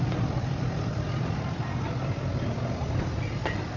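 Steady low engine drone of motor vehicles running. A single light click comes near the end.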